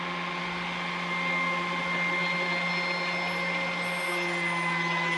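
Biscuit joiner motor running steadily, its slot-cutting blade spinning with a hum and a high whine, as a laminated wooden landing-net frame is fed along it to cut a groove. The whine dips slightly in pitch about three and a half seconds in.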